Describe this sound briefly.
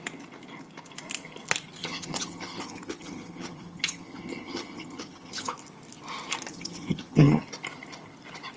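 Close-up mukbang eating sounds: wet chewing and sucking of seafood, with crackling snaps as snow crab leg shells are broken apart by hand.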